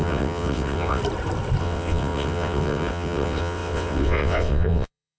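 Underwater sound picked up by a diver's camera: a steady muffled low rumble with faint scattered clicks. About four seconds in comes a louder burst of bubbling, like a scuba diver's exhaled breath, and then the sound cuts off abruptly.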